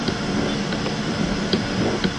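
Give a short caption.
Surface grinder running steadily, its wheel and spindle humming while the table carries a steel part under the wheel.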